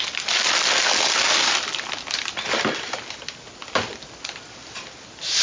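Plastic poly mailer bags crinkling as they are handled and set down on a cutting mat, with a few light taps in the middle and another short crinkle near the end.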